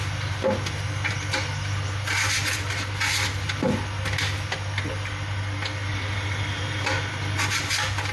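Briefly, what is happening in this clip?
A potato being slid back and forth over a mandoline slicer's blade: irregular scraping strokes with sharp clicks, over a steady low hum.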